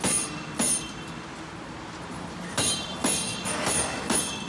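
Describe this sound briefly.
Berlin S-Bahn class 485 electric train pulling out and gathering speed. Its wheels knock over the rail joints in pairs of sharp clacks that come faster and faster.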